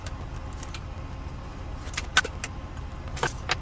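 Sharp plastic clicks and light clatter as the battery cover of a wireless thermometer's outdoor sensor is pried off and the batteries are taken out onto a wooden table: one click near the start, then two small clusters of clicks in the second half, over a steady low hum.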